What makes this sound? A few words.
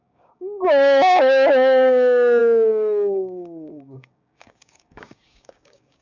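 shout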